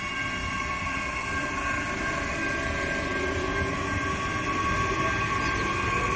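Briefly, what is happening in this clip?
Adelaide 4000 class electric multiple-unit train running through the station with rail rumble and a steady electrical whine.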